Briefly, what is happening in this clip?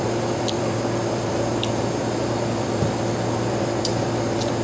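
Eating grapes by hand.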